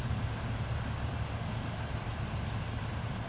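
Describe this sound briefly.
Steady low rumble of a motor vehicle, even in level throughout.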